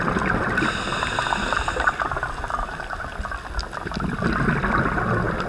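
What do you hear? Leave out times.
Underwater ambience heard through a submerged camera: a steady dense crackling hiss of the reef water.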